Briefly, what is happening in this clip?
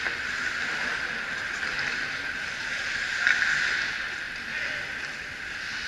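Ice hockey skate blades scraping and swishing on the ice in uneven swells, with a few sharp clicks of sticks and puck.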